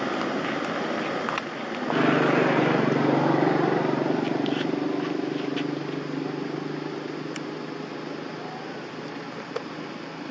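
A motor vehicle's engine passes by: it comes up suddenly about one and a half seconds in with a steady low hum and slowly fades away. Underneath there is a steady background hiss, with a few sharp clicks.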